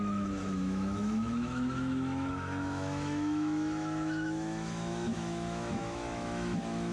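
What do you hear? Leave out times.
Car engine held high in the revs during a burnout.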